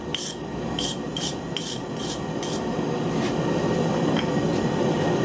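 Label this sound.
hammer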